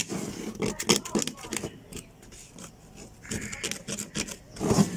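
A metal blade scraping caked, dried soil off a dug-up revolver: quick rasping strokes, pausing about two seconds in and resuming near the end.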